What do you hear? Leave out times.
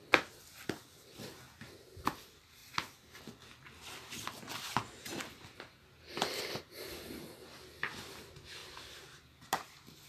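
Handling of books and magazines on a cloth bed cover: irregular sharp taps and clicks.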